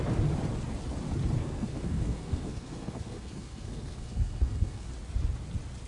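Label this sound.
thunderstorm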